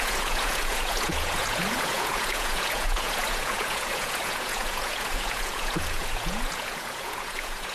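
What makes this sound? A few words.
brook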